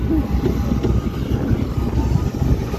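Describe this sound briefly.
Wind buffeting the microphone in the rain on an airport apron, a steady low rumble with scattered voices of people walking nearby.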